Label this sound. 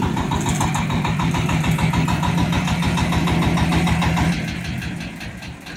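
loader engine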